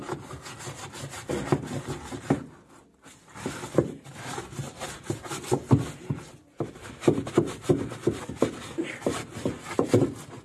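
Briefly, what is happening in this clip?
A hand brush scrubbing the wet, soapy inside of a washing machine's wash tub in quick back-and-forth strokes.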